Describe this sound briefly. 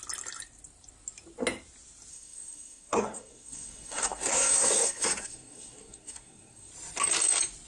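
Small metal parts clinking and knocking on a wooden workbench.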